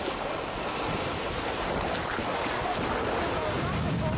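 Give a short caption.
Small Red Sea waves lapping and washing over a shallow, stony reef shore. Wind buffets the microphone.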